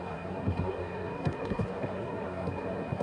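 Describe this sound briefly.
ASUS X543UA laptop's cooling fan running steadily, a constant whir with a low hum and a thin high whine: the 'jet engine' noise of a laptop its owner calls broken down. Scattered light clicks sound over it.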